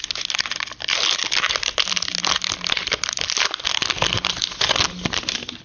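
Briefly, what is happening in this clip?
Foil Pokémon booster pack wrapper crinkling and tearing as it is opened by hand.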